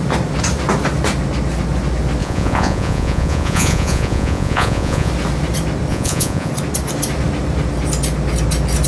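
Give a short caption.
Grooming shears snipping a dog's coat in scattered short runs of sharp snips, with brushing between them, over a steady low hum.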